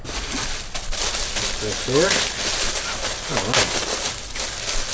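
Clear plastic packaging crinkling and rustling as it is handled and pulled away, with a sharp click about three and a half seconds in.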